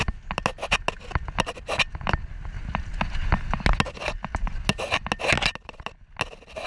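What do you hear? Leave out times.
Mountain bike ridden fast over a dirt and gravel singletrack: tyres rolling on the trail and frequent sharp rattles and knocks as the bike jolts over bumps, over a steady low rumble.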